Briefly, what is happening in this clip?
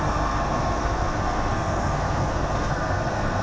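Interior running noise of an Orlyval VAL rubber-tyred automated metro car travelling at speed: a steady rush with a faint motor hum.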